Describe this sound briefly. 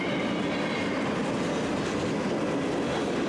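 Mixed freight train's cars rolling past close by: tank cars, loaded flatcars and covered hoppers. Steel wheels on rail give a loud, steady rumble with the clickety-clack of the wheels over the rail joints.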